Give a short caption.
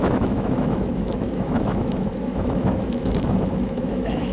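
Steady wind rush on a handlebar-mounted camera's microphone, mixed with tyre and road noise from a racing bicycle at speed, with a few faint ticks.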